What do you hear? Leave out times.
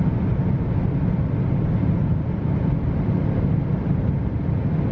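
Inside the cabin of a 2016 Audi A4 1.4 TFSI, its turbocharged four-cylinder petrol engine pulls steadily under full throttle at high revs in fifth gear as the car nears 200 km/h, mixed with steady road and wind noise.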